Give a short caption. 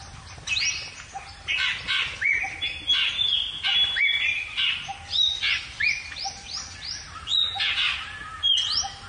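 A chorus of many small songbirds chirping, with quick, falling chirps overlapping one another throughout.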